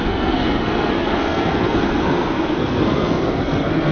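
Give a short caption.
McDonnell Douglas MD-82's two rear-mounted Pratt & Whitney JT8D-217 turbofans on final approach.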